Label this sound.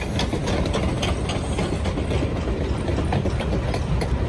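steam train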